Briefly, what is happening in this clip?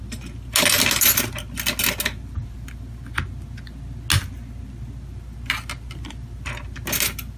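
Irregular small clicks, taps and scrapes of a hand tool and fingers on the plastic housing of a Samsung Galaxy A02s being taken apart.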